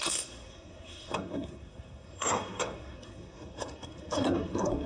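The panel saw's steel main blade and arbor parts being handled as the blade is lifted off its arbor. There are a few sharp metallic knocks, the loudest about two and a half seconds in, and a scraping rub near the end.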